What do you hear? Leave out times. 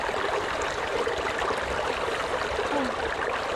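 Shallow rocky stream running and trickling over stones.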